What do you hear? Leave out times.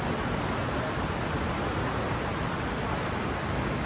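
Niagara River class 6 whitewater rapids rushing close by, a loud, steady, even noise with no let-up.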